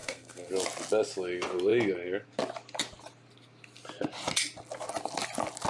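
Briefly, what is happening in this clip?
Plastic shrink wrap on a trading-card box crinkling and tearing as it is slit with a box cutter and pulled off, a run of sharp rustles and crackles.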